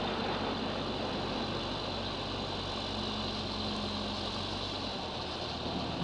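Manitou telehandler's diesel engine running steadily while loading manure, a low even hum with a slightly higher tone joining for a second or so around the middle.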